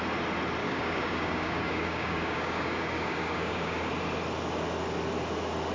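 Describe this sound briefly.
Steady cabin drone of a de Havilland Canada DHC-6 Twin Otter in flight, from its two Pratt & Whitney PT6A turboprop engines and propellers: a constant low hum under a loud rushing noise.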